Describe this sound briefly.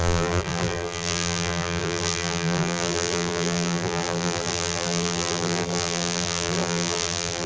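Wind buffeting the microphone over rushing water from a boat under way, surging and easing in level, with a faint low hum underneath.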